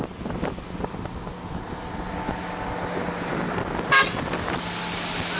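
A heavy vehicle's engine running steadily as it comes up behind the bicycle, with wind and road rumble on the microphone. A short high-pitched toot sounds a little past three and a half seconds in.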